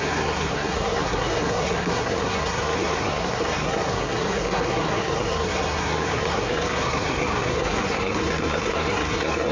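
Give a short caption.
Old Ford tractor engine idling steadily.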